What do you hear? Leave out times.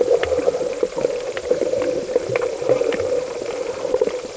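Underwater ambience picked up by a camera below the surface.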